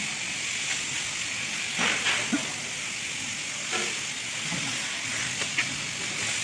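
A few short metallic clicks and knocks as a steel timing gear is handled and fitted onto an engine's gear housing, over a steady hiss.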